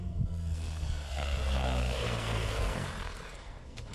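Electric RC helicopter (Goblin RAW 500) coming in to land. The motor and rotor tone slides down in pitch, and a loud rush of rotor blades swells in the middle as it comes down close, then fades as the rotor winds down.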